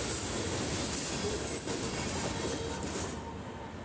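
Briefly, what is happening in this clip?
Freight cars rolling past over a grade crossing, wheels clattering on the rails with a steady high-pitched wheel squeal.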